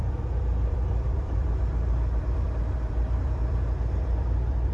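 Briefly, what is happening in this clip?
Steady engine drone and road rumble inside the cab of a Volvo semi truck driving along the highway.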